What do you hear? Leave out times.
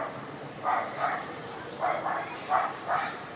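Repeated short barks, about a dozen, several coming in quick pairs, over a steady low background hum.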